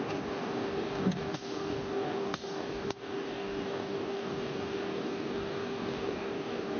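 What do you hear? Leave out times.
HOMAG Venture 20 CNC router machining centre running: a steady machine hum with a held tone, broken by a few sharp clacks from the moving head.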